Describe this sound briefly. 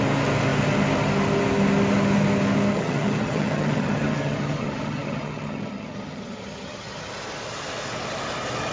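Claas Jaguar 870 forage harvester chopping maize into a silage wagon pulled by a New Holland T7 tractor, the engines running steadily with a hum that slowly drifts lower.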